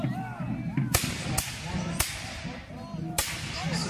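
Four sharp black-powder musket shots in a ragged sequence: the first about a second in, two more within the next second, and the last about a second after those.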